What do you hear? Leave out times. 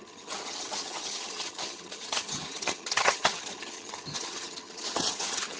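Large sheet of plastic bubble wrap crinkling and rustling as it is handled and unwrapped close to a phone's microphone.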